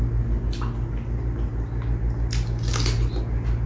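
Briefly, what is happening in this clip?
Close-up eating sounds: chewing and biting into red grapes, an irregular scatter of sharp crisp clicks, over a steady low hum.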